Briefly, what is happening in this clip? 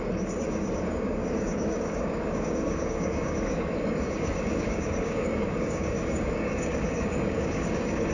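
Diesel locomotive hauling a freight train uphill, heard from a distance as a steady engine rumble that slowly grows louder as it approaches.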